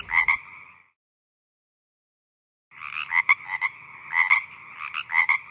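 A frog calling in pulsed, rattling croaks: one call ending about a second in, then after a pause a run of repeated croak bursts from about three seconds in.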